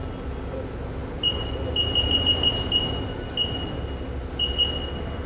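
Control-panel keypad of a Haas CNC lathe beeping as keys are pressed: a single beep, then a quick run of about seven short beeps, then a few more spaced out, all at the same high pitch. A faint steady hum sits underneath.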